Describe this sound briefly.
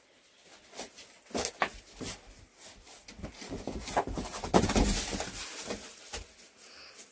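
Kittens scuffling and playing on boards and cloth: scattered taps, scratches and rustles.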